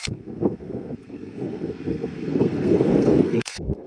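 Wind buffeting the microphone: a loud, uneven rumble that rises and falls. Short sharp clicks sound just after the start and again near the end.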